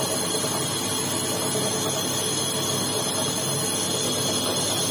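Metal lathe spinning a motorcycle clutch housing as the cutting tool machines it: a steady, loud machining noise with several thin, high-pitched ringing tones held over it.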